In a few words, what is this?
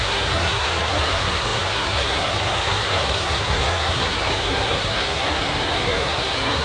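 rushing water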